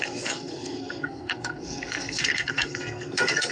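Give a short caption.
Steady machinery hum from the rooftop unit, with scattered clicks and scrapes of gloved hands handling a brass-fitted refrigerant pressure gauge.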